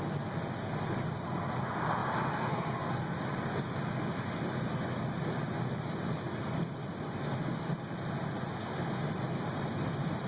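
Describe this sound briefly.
Steady road noise inside a car driving on a wet highway in heavy rain: tyres on the wet road and rain on the car blend into one continuous hiss.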